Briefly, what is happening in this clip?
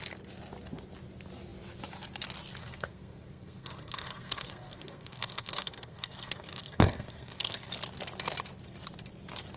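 Belts being handled on a store display rack: plastic belt hangers clicking and rattling against one another, with metal buckles and a chain belt jingling, in irregular flurries of small clicks and rustles over a steady low hum.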